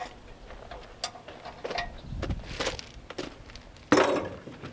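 Clinks and knocks of hand tools and metal hardware being handled, with one loud clank about four seconds in.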